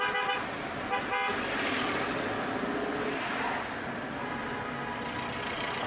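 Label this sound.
car horn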